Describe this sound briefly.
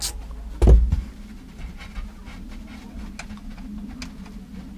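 Hand-work noises from a ratchet and the rear seat fittings.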